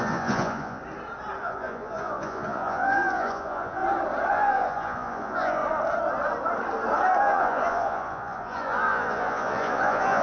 Serra Dourada, Jogo do Vila Nova F.C.
Jogo do Vila Nova serie B
Goiânia - Goiás, Brazil, August 2009